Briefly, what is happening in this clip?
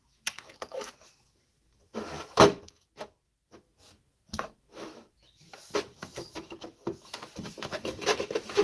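Fingerboard being ridden on a small grip-taped ramp: the plastic wheels roll and scrape, and the board clacks sharply again and again as it is popped and landed.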